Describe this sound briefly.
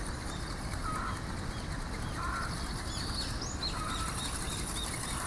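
Ornithopter's geared brushless motor and flapping wings passing close.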